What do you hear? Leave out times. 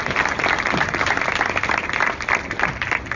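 Audience applauding, many hands clapping at once.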